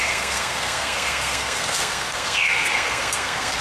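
Infant long-tailed macaque crying: three short whistle-like calls, each falling in pitch and lasting about half a second, the second one faint.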